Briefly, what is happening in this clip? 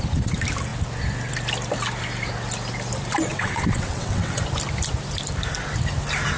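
Two-week-old Call ducklings moving about in a tub, giving short calls at intervals, with small clicks and a faint steady low hum.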